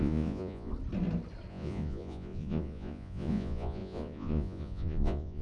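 Water sloshing and lapping against the hull of a small fishing boat, coming in uneven surges, with a low wind rumble and a sharp knock about five seconds in.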